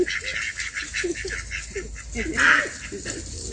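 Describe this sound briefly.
Ducks quacking in a rapid run of short calls.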